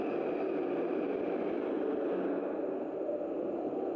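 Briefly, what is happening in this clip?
Engine noise running steadily and loudly.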